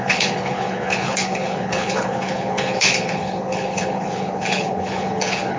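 Hand pepper mill grinding black peppercorns: a run of short, irregular crunching clicks, one louder than the rest about three seconds in, over a steady low hum.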